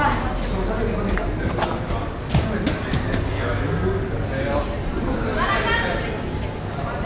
Ascolto il tuo cuore, città. I listen to your heart, city. Several Chapters **SCROLL DOWN FOR ALL RECORDINGS - “La flânerie après quatre mois aux temps du COVID19”: Soundwalk
“La flânerie après quatre mois aux temps du COVID19”: Soundwalk
Chapter CXVI of Ascolto il tuo cuore, città. I listen to your heart, city
Friday, July 10th, 2020. Walking in the movida district of San Salvario, Turin; four months after the first soundwalk during the night of closure by the law of all the public places (at 6 p.m.: March, 10th) due to the epidemic of COVID19.
Start at 10:21 p.m., end at h. 10:59 p.m. duration of recording 38’19''
As binaural recording is suggested headphones listening.
The entire path is associated with a synchronized GPS track recorded in the (kml, gpx, kmz) files downloadable here:
Go to Chapter I, March 10th start at 7:31 p.m., end at h. 8:13 p.m. duration of recording 40'45''. Different hour but same sun-time as on March 10th sunset was at 6:27 p.m., today, July 10th is at 9:17 p.m.